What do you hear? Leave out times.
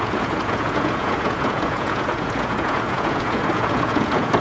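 Soft, steady rain: an even hiss with a few faint scattered drop ticks.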